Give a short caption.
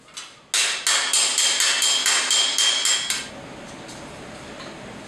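Hammer blows on a sheet-metal bowl held over a steel stake.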